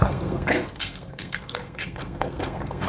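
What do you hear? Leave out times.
Close-miked eating by hand: chewing and lip smacking on semolina fufu and slimy ogbono soup, with wet finger licking and fingers squelching in the soup.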